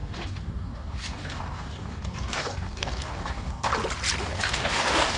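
Water trickling and splashing, with a louder stretch of splashing about three and a half to five seconds in, over a steady low rumble.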